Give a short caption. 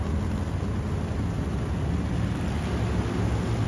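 Monster truck engines revving hard in rising and falling surges with short knocks in between.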